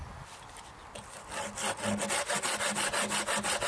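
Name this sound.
hand saw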